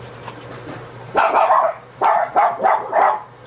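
Dogs barking in a quick run of about five loud barks, starting about one and a half seconds in, set off by spotting a cat.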